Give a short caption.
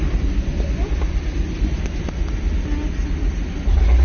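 Engine running with a steady low rumble as the ferry moves across the river.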